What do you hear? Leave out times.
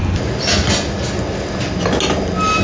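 A whisk stirring a thin flour batter in a glass bowl: faint swishing.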